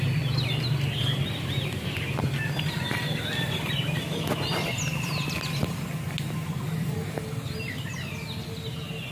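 Small birds chirping and twittering over a steady low hum, with a few sharp clicks.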